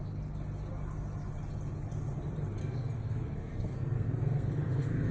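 A steady low mechanical hum, growing a little louder about three and a half seconds in.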